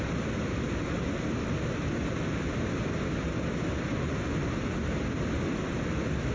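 A fast mountain river rushing through white-water rapids: a steady, unbroken sound of running water.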